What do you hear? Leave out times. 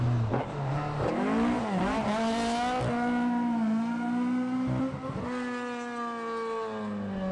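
Rally car engines at full throttle on a tarmac street stage, revving hard up through the gears with a sharp drop at each shift. The pitch dives low several times as cars brake, change down and pass.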